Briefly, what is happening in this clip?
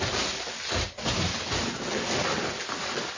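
Bubble wrap and plastic packaging rustling and crinkling as hands shift and lift wrapped items in a cardboard box, with a few sharper crackles along the way.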